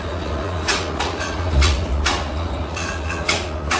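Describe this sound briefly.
Factory machinery in a plastic recycling and tank-making plant running steadily.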